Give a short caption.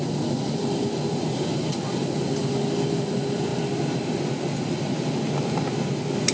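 Steady cabin noise inside an Airbus A320-232 on descent: a continuous rumble of its IAE V2500 engines and rushing air, with a faint held hum.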